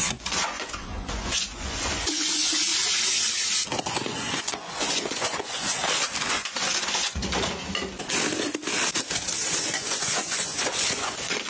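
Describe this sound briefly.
Handling sounds of plastic packaging rustling and crinkling, with many short taps and clicks as items are picked up and set down.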